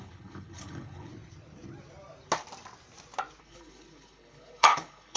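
A plastic bottle being flipped and knocking onto a hard floor: several short sharp knocks, the loudest about four and a half seconds in.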